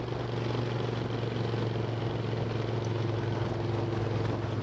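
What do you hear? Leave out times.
Boat engine running steadily under way.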